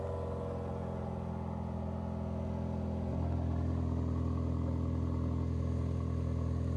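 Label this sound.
car exhaust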